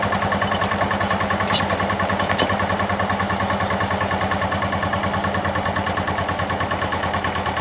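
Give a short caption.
1953 IHC Farmall DLD2's two-cylinder diesel engine idling with an even chug.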